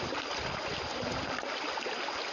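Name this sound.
stream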